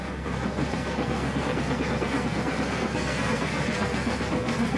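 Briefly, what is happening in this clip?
Steam locomotive working a train.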